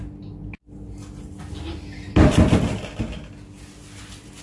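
Kitchenware clattering once about halfway through: a sharp knock that rings briefly, with a couple of smaller knocks after it. A steady low hum runs underneath.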